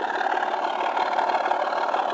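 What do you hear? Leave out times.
Model railway train running steadily along the track: a continuous whirr of the locomotive's motor and wheels on the rails, heard close up from the moving train, its pitch wavering slightly.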